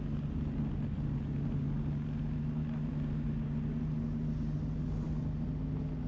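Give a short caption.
Snowmobile engine running at a steady low speed.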